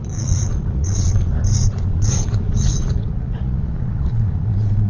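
Spinning reel being cranked in short turns, its gears giving a high rasping whir-click about every half second for the first three seconds and softer after that, as line is reeled in on a hooked fish. A low steady hum runs underneath.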